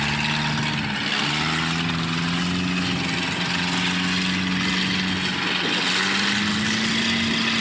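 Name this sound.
tracked carrier engine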